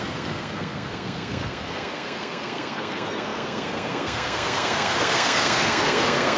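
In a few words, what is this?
wind and surf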